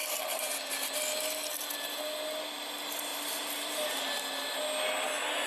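Radio-controlled scale model excavator at work: a steady motor whine, with shorter higher tones coming and going every second or so as the boom and bucket move through dry loose soil.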